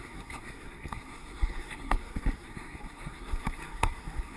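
Wind buffeting a head-mounted action camera's microphone as the fire performer spins, a steady low rumble broken by several short sharp knocks or whooshes, the strongest about four seconds in.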